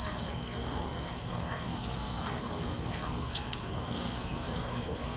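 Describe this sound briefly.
Evening chorus of crickets: a continuous high-pitched trill that holds steady, over a low steady hum.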